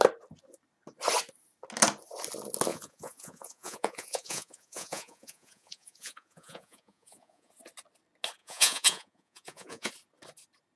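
Wrapping being torn off and a cardboard box of trading-card packs being opened: irregular tearing, crinkling and scraping, loudest in two spells, about one and a half seconds in and about eight and a half seconds in.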